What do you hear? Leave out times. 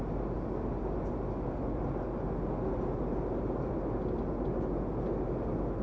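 Steady running rumble of a passenger train, heard from inside the carriage as it travels along the line.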